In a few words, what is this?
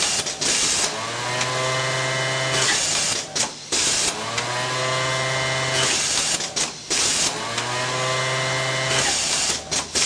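sewing machine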